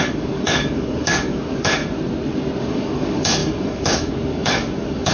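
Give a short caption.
Blacksmith's hand hammer striking red-hot steel on an anvil, forging a black-powder rifle barrel into a pipe tomahawk.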